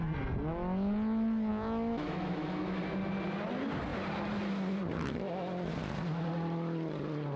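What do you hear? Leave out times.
Rally car engines revving hard and dropping back over and over as they change gear and lift off for corners, one car after another, with skidding and tyre squeal at times.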